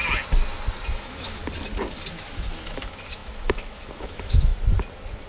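Volvo 730 semi truck driving at road speed, heard inside the cab: a steady low engine and road rumble, with a few short knocks and thumps, the heaviest about four and a half seconds in.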